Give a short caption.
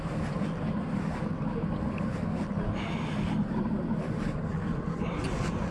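Steady low hum of a boat's engine running, with wind on the microphone and water noise.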